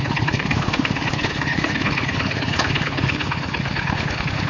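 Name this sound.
tractor engine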